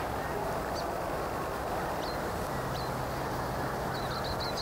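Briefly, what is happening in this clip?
Open-country ambience.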